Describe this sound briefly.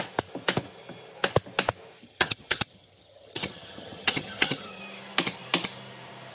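A brad nailer driving nails into pine boards: dozens of sharp shots in irregular runs, often several in quick succession.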